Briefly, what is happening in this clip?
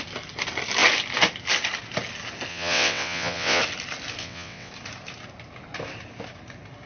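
Plastic mailer bag crinkling and rustling as it is opened and a box is pulled out of it.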